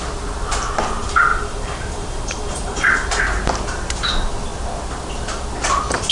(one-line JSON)
{"title": "Pačkėnai, Lithuania, abandoned building", "date": "2021-03-25 11:45:00", "description": "Now abandoned former cultural centre", "latitude": "55.45", "longitude": "25.61", "altitude": "138", "timezone": "Europe/Vilnius"}